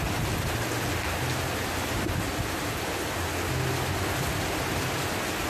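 Steady hiss of heavy rain, cutting in abruptly just after the start.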